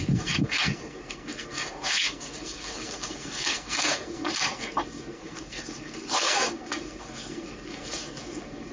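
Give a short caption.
Cotton fabric rustling and being smoothed and shifted on a table, with scattered sharp clicks and knocks between quiet gaps.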